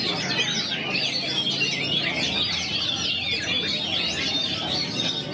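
Dense chorus of songbirds singing at once, many quick, overlapping chirps and whistles, with a caged oriental magpie-robin (kacer) singing among them over a low steady background murmur.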